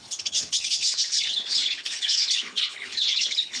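A flock of caged small parrots, budgerigars among them, chattering together in a dense, steady mass of high-pitched chirps and squawks.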